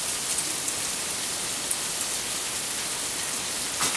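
Potato pieces frying in hot oil in a frying pan: a steady, even sizzle with a slightly louder crackle near the end, a sign the oil is hot enough to fry.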